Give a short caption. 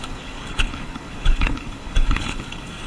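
Spade digging among beach stones and wet sand.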